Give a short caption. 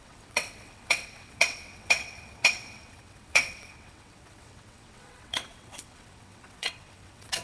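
Steady rain, with sharp, ringing taps of large drops dripping: scattered ones early.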